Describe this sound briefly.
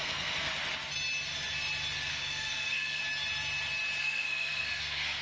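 Taiwanese-made Bandsaw36 band sawmill ripping Bayur timber: a steady low motor hum under the hiss of the blade cutting wood.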